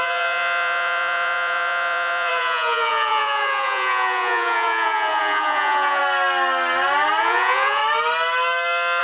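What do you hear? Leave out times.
Mini ACA Screamer dual-tone electromechanical siren running, sounding a chord of two tones together.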